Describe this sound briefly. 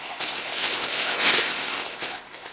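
Clear plastic packaging bags crinkling and rustling as a keyboard and its cables are pulled out and unwrapped by hand, with many sharp crackles.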